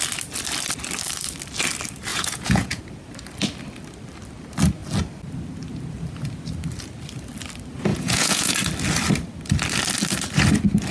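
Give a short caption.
Slushie slime, a clear glue slime packed with small beads, being squished, stretched and kneaded by hand.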